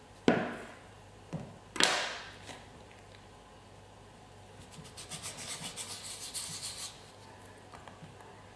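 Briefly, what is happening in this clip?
Sugarcraft tools handled on a plastic veining board.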